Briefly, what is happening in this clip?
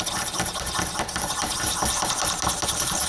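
A thin stick stirring paint in a small 14 ml metal enamel paint tin.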